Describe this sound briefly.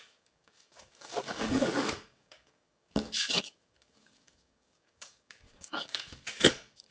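Tape being torn off a large cardboard shipping box and the cardboard flaps being pulled open: a series of short tearing rasps.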